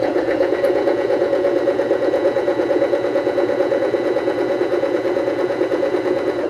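BabyLock Zest BL15B sewing machine stitching the first side of a four-step buttonhole: a steady, rapid needle rhythm over a thin motor whine, stopping abruptly near the end.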